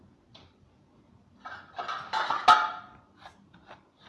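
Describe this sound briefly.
Rapid crackling and clicking of a plastic sachet being shaken and tapped as its powder is emptied into a steel bowl.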